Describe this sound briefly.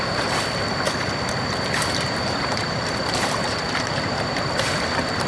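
Shallow river water sloshing and lapping around a wooden gold pan worked by hand, with a few small splashes and drips scattered through the steady wash.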